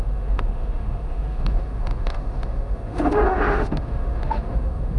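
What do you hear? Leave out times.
Inside a car on a wet road: steady low engine and tyre rumble.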